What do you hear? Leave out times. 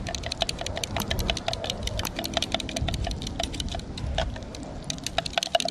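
A fork whisking eggs in a glass cup.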